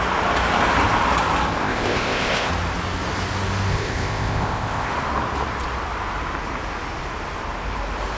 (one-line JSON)
{"title": "berlin wall of sound-axel springer building. j.dickens 140909", "latitude": "52.51", "longitude": "13.40", "altitude": "35", "timezone": "Europe/Berlin"}